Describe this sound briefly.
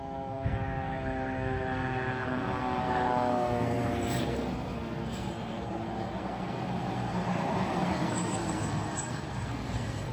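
Fire truck siren sounding one long tone that falls slowly in pitch.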